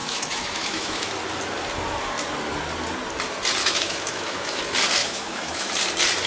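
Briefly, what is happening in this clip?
Shark Navigator upright vacuum running steadily over a shag rug, crackling as it sucks up crunchy debris.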